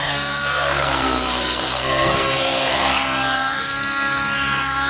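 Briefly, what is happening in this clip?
Curtis Youngblood Rave 90 radio-controlled helicopter flying aerobatics: its nitro engine and rotor blades give a continuous whine that keeps rising and falling in pitch.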